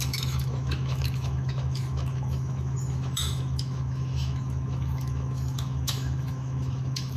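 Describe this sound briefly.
A metal spoon clinking now and then against a ceramic bowl and plate.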